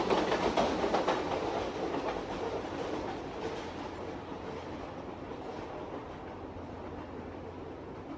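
Model freight train of refrigerator boxcars rolling along the track, its wheels clicking rapidly over the rail joints, the sound growing gradually fainter.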